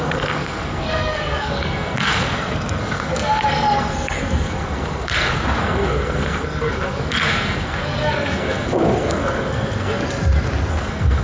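Three sharp metallic clacks of steel pétanque boules striking, a few seconds apart, over a low murmur of distant voices.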